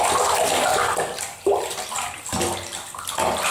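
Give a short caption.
Bathwater sloshing and splashing in a filled bathtub as hands rub and scoop water over a cat to rinse out the shampoo, coming in uneven surges.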